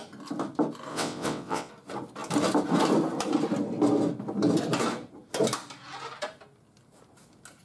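Clicking, knocking and rattling of a car door's outside handle and latch assembly being worked free and pulled out of the door shell, with plastic and metal parts knocking against the bare sheet-metal door for about six seconds.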